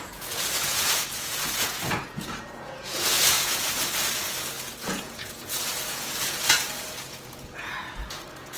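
Rustling and crinkling of household items, cloth and bags being handled, coming in irregular stretches, with one sharp knock a little past six seconds in.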